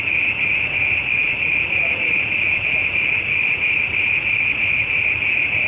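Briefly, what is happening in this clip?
A small frog calling.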